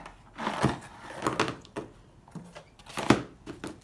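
Handling of a rolled paper planner and a tall cardboard box: a few short knocks and rustles of paper and cardboard, the loudest a sharp knock about three seconds in.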